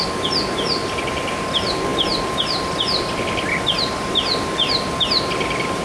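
A bird singing faintly in the bush: a long series of short, high, downward-sliding whistled notes, about two or three half a second in phrases, with a few brief chattering notes between.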